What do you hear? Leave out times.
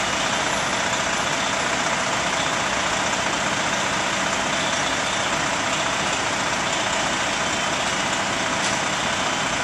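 Fire truck engine running steadily, a constant loud drone.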